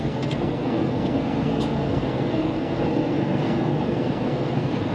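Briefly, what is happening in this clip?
Inside the cab of a Freightliner Cascadia milk truck, the engine runs steadily as the rig creeps slowly along a gravel farm lane, with a few light ticks over the rumble.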